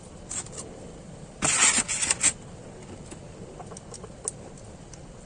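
Handling noise from small plastic-and-metal DC barrel jacks: a couple of light clicks, a short burst of scuffling and clattering about one and a half seconds in, then a few faint ticks.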